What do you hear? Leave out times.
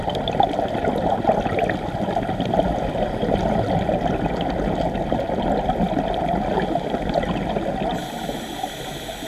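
Scuba diver breathing through a regulator underwater.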